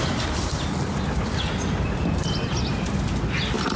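Footsteps on a dirt and grass shoreline path under the weight of a carried canoe, with a few thuds, while birds chirp faintly in the background.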